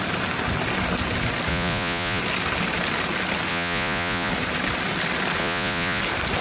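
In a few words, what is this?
stream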